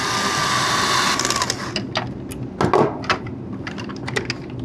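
Small electric screwdriver spinning up and driving a screw into the blaster's top rail, running steadily for under two seconds before winding down. A few light clicks and taps of plastic parts and screws being handled follow.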